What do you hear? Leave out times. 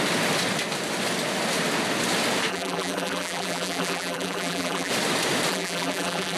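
Hail and heavy rain pelting the street and surrounding surfaces: a loud, dense, steady hiss made of countless small impacts.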